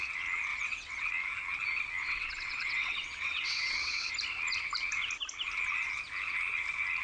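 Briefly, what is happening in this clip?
A dense frog chorus calling continuously, with short bursts of rapid, higher-pitched trills now and then.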